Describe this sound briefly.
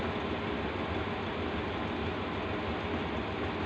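Diesel engine of a standing passenger train idling steadily: a constant low hum with a thin, steady higher whine over it.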